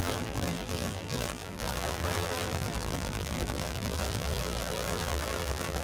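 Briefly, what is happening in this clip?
Propeller aircraft's piston engine running.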